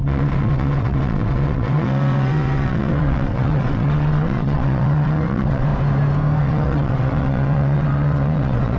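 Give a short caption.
Subaru Impreza R4 rally car's turbocharged flat-four engine pulling hard up through the gears, heard from inside the cockpit. The revs climb and drop back again and again as the driver shifts from first towards fifth, over a steady road roar from the tyres.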